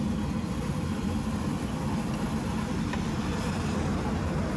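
Steady low background rumble, with a faint click about three seconds in.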